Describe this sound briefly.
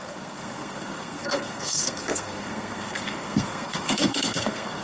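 Scattered small clicks and taps from a metal clipboard clip and hand tools being handled.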